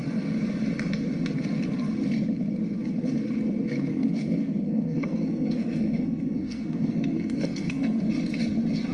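Heavily boosted night recording from inside a camping hammock: a steady low rumbling hiss with scattered faint clicks and crackles, which the camper believes to be footsteps outside.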